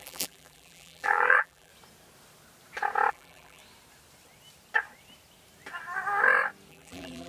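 Wild turkey toms gobbling: four loud gobbles about two seconds apart, the last one the longest.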